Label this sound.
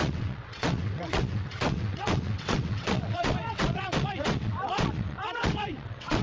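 machine gun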